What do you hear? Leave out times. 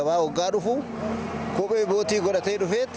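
A man talking.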